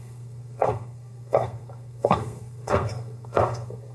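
Chef's knife dicing an English cucumber on a cutting board: about six sharp chops, roughly one every two-thirds of a second, each blade strike knocking on the board.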